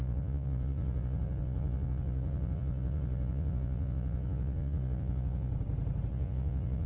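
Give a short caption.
Cruiser motorcycle engine idling steadily at a stop.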